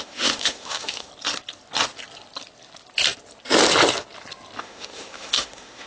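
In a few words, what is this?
chewing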